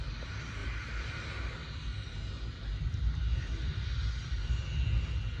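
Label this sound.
TV speaker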